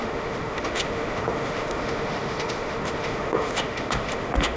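Shoes knocking and scuffing on roof slates: a few sharp, irregular knocks over a faint steady hiss, the loudest about three and a half seconds in.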